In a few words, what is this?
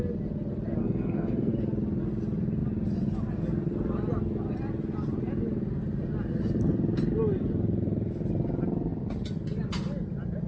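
motorbike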